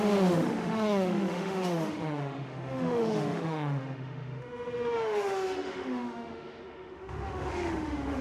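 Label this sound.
car engine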